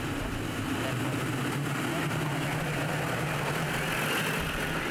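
Off-road four-wheel-drive vehicle's engine running with a steady, even hum while driving.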